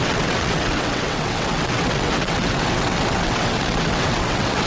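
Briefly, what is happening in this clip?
Vehicle driving on a dusty dirt road, heard through a camera mounted on it: a loud, distorted rush of wind and road noise with a steady engine hum underneath.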